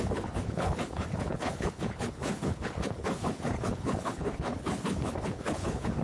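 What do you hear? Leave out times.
LNER B12 4-6-0 steam locomotive running along the line, heard from its footplate: a fast, steady rhythmic beat and clatter from the engine and its wheels on the rails.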